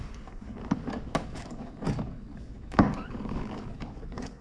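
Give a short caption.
Irregular clicks and knocks of hand work on a jet ski's hard plastic bodywork: a ratchet undoing the console's side bolts and the plastic panels being handled, with a few sharper knocks.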